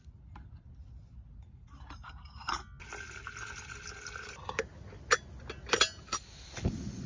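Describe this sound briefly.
Camp coffee being made.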